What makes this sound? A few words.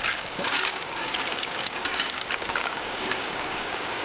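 sizzling pan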